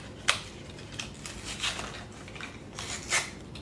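Hands handling LEGO packaging, a small white cardboard box among plastic parts bags: light rustling and crinkling, with a sharp click about half a second in and a louder rustle a little after three seconds.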